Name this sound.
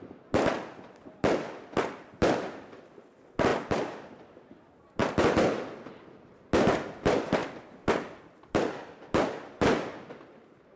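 firework cake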